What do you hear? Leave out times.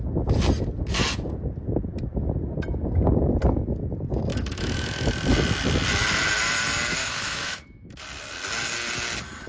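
Cordless drill with a socket on the crankshaft nut, trying to turn over a Rotax 467 twin-cylinder two-stroke snowmobile engine that won't start. Clicks and knocks come first.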